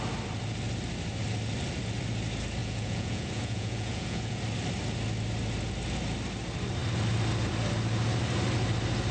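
The radial engines of a Junkers Ju 52 trimotor drone steadily in flight, heard from inside the cabin. The drone grows a little louder about six and a half seconds in.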